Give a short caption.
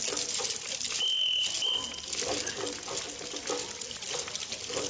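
Murmur of many voices chattering over a dense, steady hiss.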